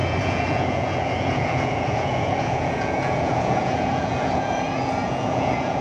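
Steady running noise of a metro train heard from inside the passenger car: a continuous rush of wheels on rail over a low, steady hum.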